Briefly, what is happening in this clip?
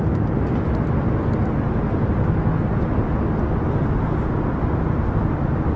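Steady outdoor city background.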